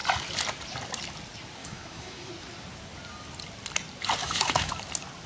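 Shallow muddy water sloshing and splashing around a person's legs as he wades. The splashes come in two spells, one at the start and one about four seconds in.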